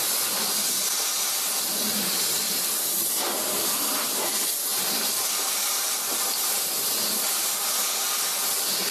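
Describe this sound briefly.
Compressed-air blow gun hissing steadily, its nozzle pushed into a rust hole to blow dust and debris out from behind the fender's outer skin.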